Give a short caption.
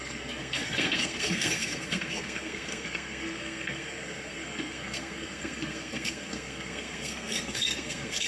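Komatsu PC78US mini excavator's diesel engine and hydraulics running steadily.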